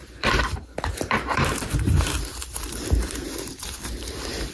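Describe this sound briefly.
Crunchy textured slime being pulled from its tub and stretched by hand, crackling and popping in irregular bursts, with a few louder snaps.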